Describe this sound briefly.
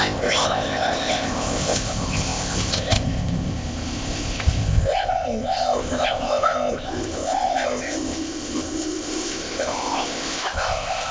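A group of people's voices calling out and chatting.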